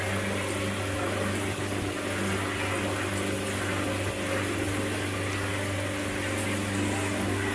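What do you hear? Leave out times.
Houseboat's engine running steadily while underway, a constant low drone, with the rushing wash of the boat's wake.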